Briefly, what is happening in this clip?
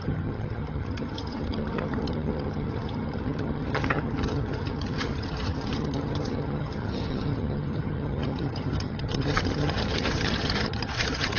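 Foil-lined plastic snack wrappers of mini wafer rolls crinkling and crackling as hands tear them open at the seam and handle them, with many small snaps.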